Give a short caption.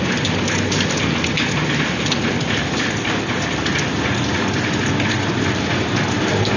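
Steady light rain falling on a stone-paved street, a dense patter of small drops with rainwater running over the ground.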